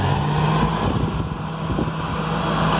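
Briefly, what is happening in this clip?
LPG-powered Hyster forklift engine running while it lifts a pallet of bricks.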